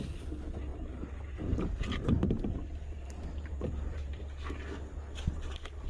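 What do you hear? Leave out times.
A gill net being pulled in and handled by hand in an aluminium boat: rustling and scattered knocks.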